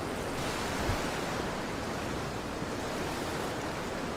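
Steady wash of ocean surf, an even hiss, with a faint low thud about a second in.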